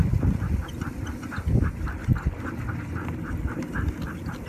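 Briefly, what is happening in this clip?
Wheeled dog-sled training cart rolling over packed snow behind a husky team.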